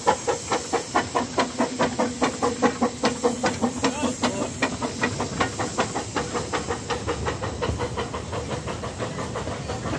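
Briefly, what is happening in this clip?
Small narrow-gauge steam locomotive pulling away and passing close by, hissing steam.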